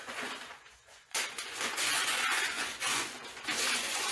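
Stiff automotive masking paper crinkling and rustling as a large sheet is unfolded and spread by hand over a bumper cover; soft at first, it gets much louder about a second in and stays loud.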